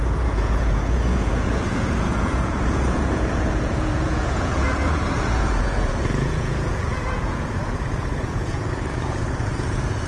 Soundscapes > Urban
Giao Thông Tại Cổng Khu Công Nghiệp Bình Hoà - Trafic Front Of Khu Công Nghiệp
Trafic front of Khu Công Nghiệp Bình Hoà. Record use iPhone Plus 7 Plus smart phone 2025.11.21 14:45
car, motorcycle, road, trafic, trafico, truck